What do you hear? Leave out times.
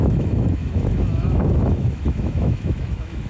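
City street ambience with traffic rumbling.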